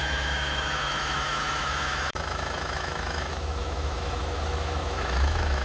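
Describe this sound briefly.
Electric belt grinder built on an Allwin bench grinder, running with a steady motor hum.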